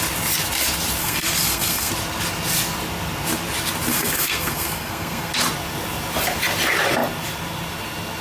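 Paper and cardboard packaging being handled: a folded paper leaflet rustling and crackling as it is unfolded, with scattered sharp ticks, and a longer rustle a little before the end as a hand reaches into the cardboard box.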